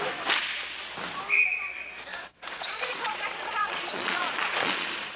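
Ball hockey play on an indoor court: several sharp cracks of sticks striking the ball and the ball hitting the boards, the loudest about four and a half seconds in, with players calling out. The sound drops out for an instant about two seconds in.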